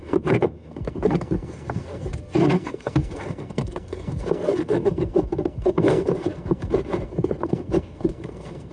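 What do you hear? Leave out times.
Plastic glove box shelf being worked into place: irregular scraping and rubbing against the glove box lining, with many small knocks as it is pushed and seated.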